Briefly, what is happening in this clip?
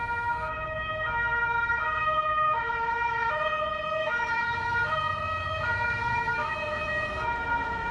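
Italian two-tone emergency sirens, from a Polizia di Stato Fiat Bravo patrol car and an Automedica medical car, alternating evenly between two pitches.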